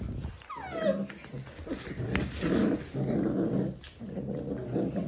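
Dalmatian puppies play-growling over a chew toy in rough low spells, with a short falling yelp about a second in.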